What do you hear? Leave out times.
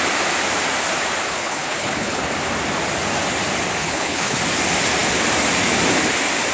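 Hurricane wind and heavy driven rain making a steady rushing noise, swelling and easing slightly with the gusts.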